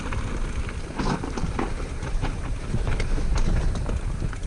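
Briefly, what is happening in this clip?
Mountain bike riding down a rocky, loose-stone trail, heard from a camera mounted on the bike: tyres crunching over stones and the bike rattling and knocking over rocks, with wind rumble on the microphone.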